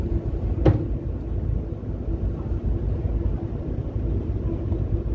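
Small boat's engine running steadily with a low rumble and a faint hum, and a single sharp knock about a second in.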